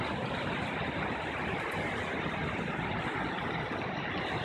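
Floodwater rushing and churning through a concrete creek channel, a steady noise without breaks.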